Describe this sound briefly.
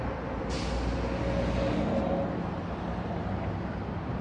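Steady street traffic noise: a low engine hum throughout.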